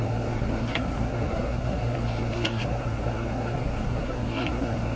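Steady low hum of a car heard from inside the cabin, with a few faint ticks.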